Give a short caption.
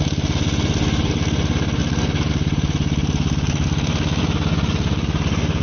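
Remote-control tracked lawn mower's small petrol engine running steadily at working speed while its blades cut through tall dry grass, with a dense crackling hiss of the cutting over the engine's drone.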